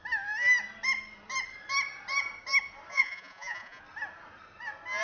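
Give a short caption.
Hawaiian goose (nene) calling close up.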